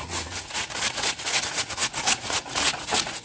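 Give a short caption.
Kitchen work: a series of clinks, knocks and scrapes of utensils against pots and dishes.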